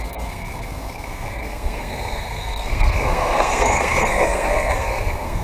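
Small 1/18-scale electric RC car running on a dirt track, a steady whine with a noisy rush of tyres on loose dirt that grows louder about two and a half seconds in.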